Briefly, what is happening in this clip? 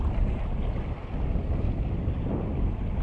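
Wind buffeting an action camera's microphone in a steady low rumble, with the sea washing over the rocks.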